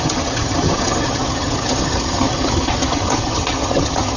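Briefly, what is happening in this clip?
Chicken drumsticks sizzling on a grill rack, a steady hiss with scattered small pops and crackles.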